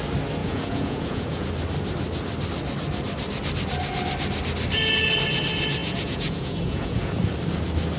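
Fingers rubbing and scratching through long hair and over the scalp in quick, rhythmic strokes during a head massage. The strokes are densest in the first two-thirds. A brief high tone sounds about four and a half seconds in.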